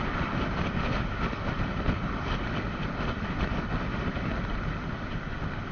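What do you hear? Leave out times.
Wind rushing over an action camera's microphone while riding a motor scooter, with the scooter's engine and road noise running underneath.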